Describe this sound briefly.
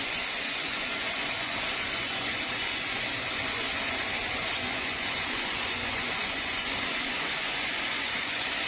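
Vertical band sawmill running steadily, its blade sawing through a large teak log.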